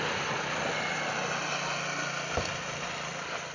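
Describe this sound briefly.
Fireworks going off.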